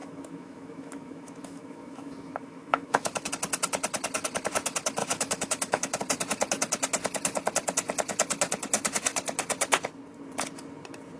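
Kitchen knife rapidly chopping vegetables on a cutting board: an even run of quick strokes starting about two and a half seconds in and lasting about seven seconds, followed by a couple of single knocks.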